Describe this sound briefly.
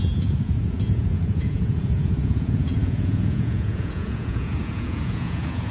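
Low, steady engine rumble of a road vehicle as a soft-top jeep drives slowly past on a dirt road.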